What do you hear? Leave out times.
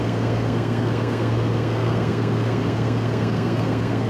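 Steady low hum over an even rumble of railway-station ambience, with no change in pitch or level.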